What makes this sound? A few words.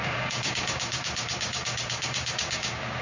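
gas stove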